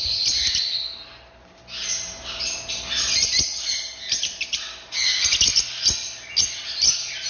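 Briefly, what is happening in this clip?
A group of caged lovebirds chattering in rapid, shrill, high-pitched chirps, almost nonstop with a few brief pauses.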